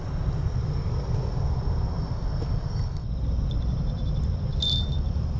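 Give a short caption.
Wind rumbling on the microphone.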